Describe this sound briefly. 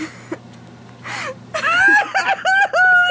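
A person's high-pitched squealing cries, not words.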